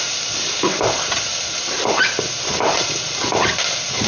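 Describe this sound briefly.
Chef's knife cutting butternut squash into cubes on a bamboo cutting board.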